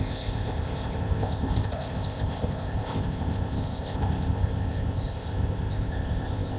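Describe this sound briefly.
Heavy diesel machinery running steadily at a gravel worksite, a deep engine hum.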